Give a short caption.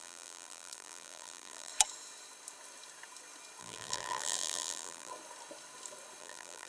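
Scuba regulator exhaust underwater.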